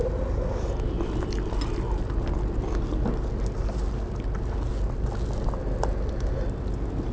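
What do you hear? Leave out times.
A hand mixing puffed rice with spicy yellow-pea curry on a steel plate: scattered soft crackles and small clicks over a steady low hum.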